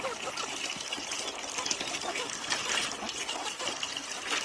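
Water running steadily, a constant gushing hiss.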